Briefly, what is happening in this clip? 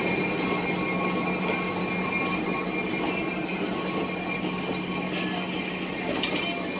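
Freight train rolling slowly past behind an Illinois Central diesel locomotive: the locomotive's steady engine hum fades gradually as it pulls away, while the cars' wheels rumble on the rails.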